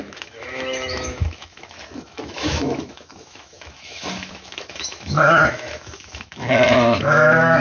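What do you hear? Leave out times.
Sheep bleating, about five calls in all.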